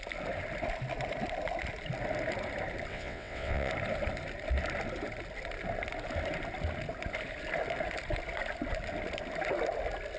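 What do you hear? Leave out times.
Muffled underwater water noise heard through a camera's waterproof housing: a steady gurgling wash with scattered faint clicks, swelling now and then.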